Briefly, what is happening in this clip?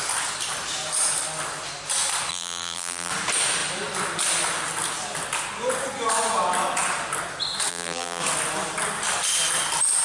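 Table tennis rally: repeated sharp clicks of the ball off the bats and bouncing on the table, with people talking.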